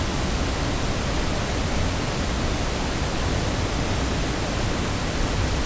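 Steady, even hiss of background noise, with no other sound.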